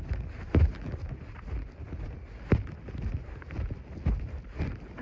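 A horse's hooves thudding on dry, sandy pasture ground under a rider, a few heavy thumps a second or two apart, with wind rumbling on the microphone.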